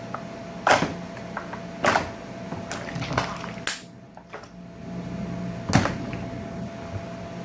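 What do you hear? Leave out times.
Slime being stretched, folded and pressed by hand, giving sharp pops and clicks as trapped air bursts out.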